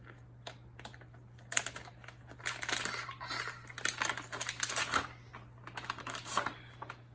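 Crinkly plastic toy packaging being handled and crumpled, crackling in irregular short spells. A steady low hum runs underneath.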